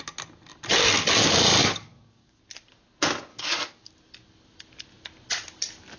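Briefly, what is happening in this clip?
Light clinks and taps of aluminium rocker-box parts and hand tools on a steel bench.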